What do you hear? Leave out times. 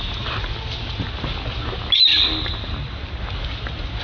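Macaques screaming.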